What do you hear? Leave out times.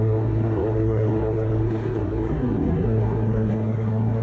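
Lawn mower engine running steadily at a constant speed while mowing, its note dipping briefly now and then.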